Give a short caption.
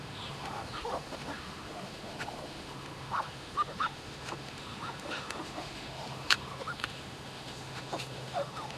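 Waterfowl calling.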